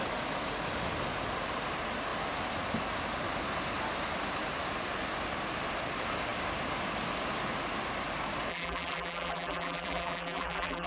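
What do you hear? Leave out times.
Steady roar of ocean surf breaking on a sandy beach.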